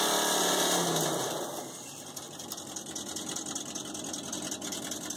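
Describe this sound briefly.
Chevy pickup engines idling.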